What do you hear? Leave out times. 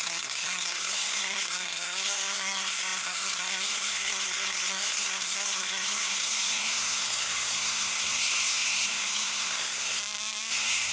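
0.1cc Nano model diesel engine running at high speed with a high buzzing whine.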